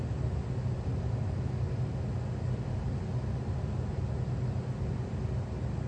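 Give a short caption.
Cessna Caravan's single Pratt & Whitney PT6A turboprop engine running at steady power, heard inside the cabin: an even low hum with faint constant whining tones above it.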